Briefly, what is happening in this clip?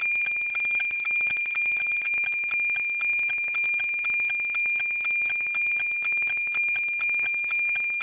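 The NOAA-19 weather satellite's analogue APT image signal, received at 137.1 MHz and demodulated to audio.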